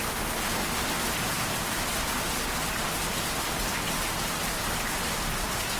Heavy rain getting stronger under a roof
Recorded from a window of a farmhouse. You hear the heavy rain coming down in the garden, water dripping from the roof and the rain getting stronger. In the end there is a weird sound, maybe an airplane.
Recorded in Gasel, Switzerland.
raining, field-recording, drops, raindrops, atmosphere, dripping, ambiance, storm, ambient, soundscape, nature